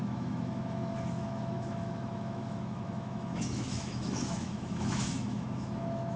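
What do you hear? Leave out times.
Solaris Urbino 12 III city bus heard from the passenger cabin: its DAF 9.2-litre six-cylinder diesel drones steadily under a loud whine from the ZF Ecomat six-speed automatic gearbox.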